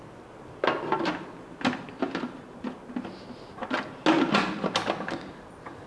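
Clear plastic lid of a Preethi Astra food processor being set onto the bowl over the grating disc and twisted into its lock: a run of short plastic knocks and clicks, the loudest a little past the middle.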